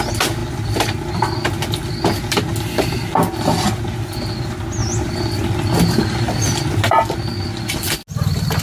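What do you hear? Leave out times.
Wood fire crackling on an open hearth, with sharp pops and clicks scattered throughout and small birds chirping in the background.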